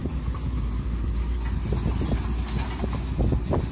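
Volvo FH semi-truck with a loaded lowboy trailer driving past on a dirt road: a steady, low diesel engine rumble.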